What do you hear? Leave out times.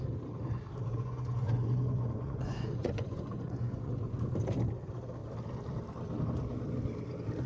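Yamaha 175 outboard motor running steadily at slow trolling speed, with water wash around the hull.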